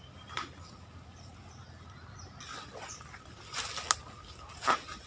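Footsteps through dry leaf litter and brush: a few sharp crackles of leaves and twigs underfoot, the loudest about four and five seconds in, over a faint steady insect drone.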